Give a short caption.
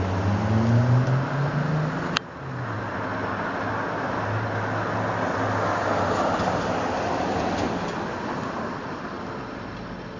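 Engine noise passing by: a deep engine tone falls in pitch as a swell of rushing noise peaks.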